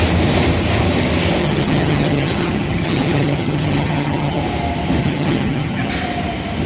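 Nagoya Higashiyama Line N1000 series subway train running, its rumble gradually easing, with a faint falling whine about four to six seconds in.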